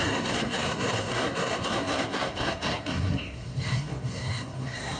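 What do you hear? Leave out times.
Glass muller grinding dried hawthorn-leaf pigment powder on a glass slab.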